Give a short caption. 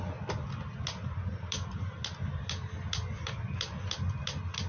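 Small on/off slide switch on the underside of a toy RC excavator being flicked back and forth over and over.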